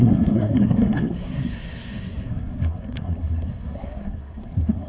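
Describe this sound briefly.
Scuba diver's regulator breathing heard underwater: two long stretches of exhaled bubbles rumbling and gurgling.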